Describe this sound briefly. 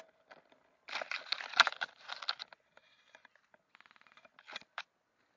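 Rustling with scattered sharp clicks and snaps.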